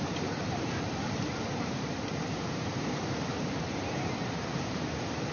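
Fast, turbulent mountain river rushing over rocks in whitewater, a loud, steady rush of water with no break.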